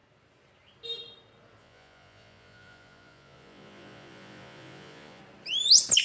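Baby macaque giving a short, loud, high-pitched squeal that rises and then swoops steeply down, about six seconds in, after a fainter short squeak about a second in.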